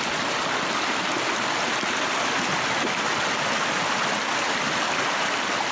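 Shallow creek water rushing steadily over rocks. Just before the end there are a couple of short, falling voice-like sounds.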